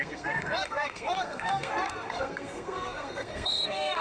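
Many overlapping voices of players and sideline spectators calling out during a youth lacrosse game, with a short high steady whistle tone just before the end.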